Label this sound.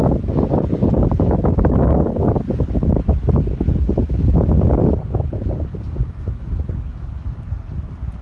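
voices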